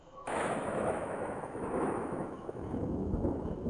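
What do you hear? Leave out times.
Rolling thunder.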